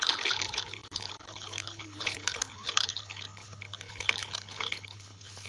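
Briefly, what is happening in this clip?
Toy model Mahindra tractor towing a small metal trolley over dirt and stones.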